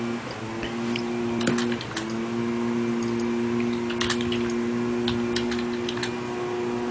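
Computer keyboard being typed on: a dozen or so light, irregular keystroke clicks, some in quick pairs, over a faint steady hum.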